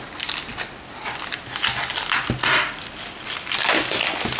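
Clear plastic shrink-wrap crinkling and crackling as it is pulled off a book slipcase by hand, in irregular snaps, loudest about halfway through and again near the end.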